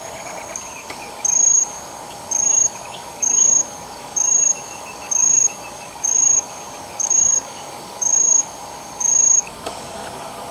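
An insect calling in regular, high-pitched chirps: nine in a row, each about a third of a second long and a little under a second apart.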